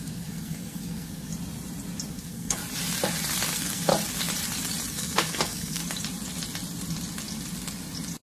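Minced garlic sizzling in hot oil in a frying pan while a spatula stirs it. The sizzle grows louder about two seconds in, a few sharp taps of the spatula on the pan come through, and the sound cuts off suddenly near the end.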